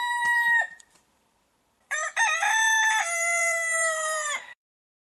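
Rooster crowing twice: a short call at the start, then a long crow in several parts about two seconds in that falls in pitch at its end and cuts off suddenly.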